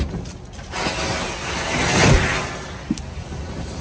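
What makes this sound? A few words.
pyrotechnic flare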